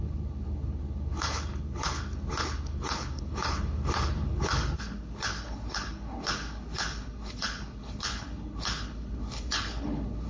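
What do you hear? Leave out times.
Kitchen knife slicing a zucchini into rounds on a bamboo cutting board.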